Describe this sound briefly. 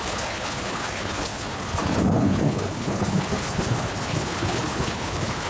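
Heavy rain falling steadily.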